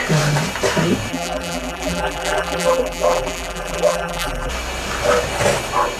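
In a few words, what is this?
dog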